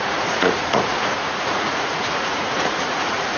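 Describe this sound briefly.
A steady, even hiss throughout.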